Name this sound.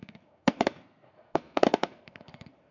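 fireworks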